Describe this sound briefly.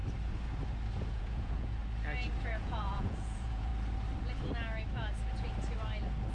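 A sailboat's engine running steadily under way on a calm passage: a loud, even low drone with a steady mid-pitched tone above it.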